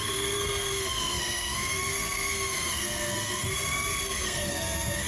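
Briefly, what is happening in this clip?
Electric deep-drop fishing reel's motor whining as it winds line up from depth.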